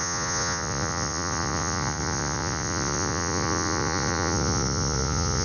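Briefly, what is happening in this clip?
Caterpillar 3304 DI turbocharged four-cylinder diesel on a generator set, running steadily.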